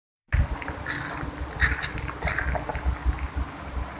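A brief gap of dead silence, then a low uneven rumble of microphone handling with a few short scuffs and rustles about one to two and a half seconds in.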